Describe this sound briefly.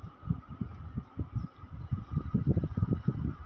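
A man's low, wordless vocal sounds in short irregular bursts, made as he mouths along while signing, over a steady faint hum.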